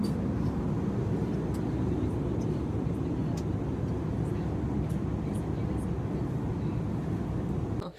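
Steady low rumble of an airliner's engines and rushing air, heard inside the passenger cabin.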